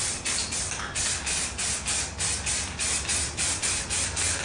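Aerosol can of black spray paint spraying in short, quick pulses of hiss, about four a second.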